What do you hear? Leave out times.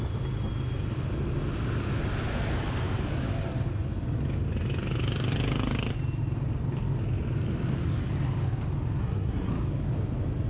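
Motor scooter riding through town traffic: a steady rumble of its engine and wind on the microphone.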